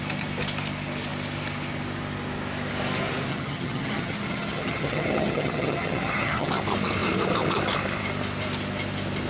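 Petrol station fuel dispenser pumping fuel into a car's filler neck: a steady motor hum under the rush of flowing fuel, with a spell of clattering about seven seconds in.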